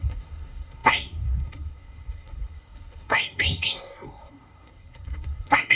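Turkish truck whistle horn sounding short, sharp rising whistles. There is one about a second in, a quick run of three or four overlapping whistles around three seconds in, and another near the end.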